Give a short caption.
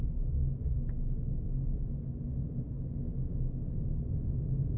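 Renault Zoe electric car driving: a steady low road and tyre rumble.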